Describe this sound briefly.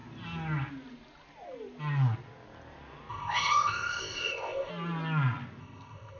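Soundtrack of whale-like gliding calls.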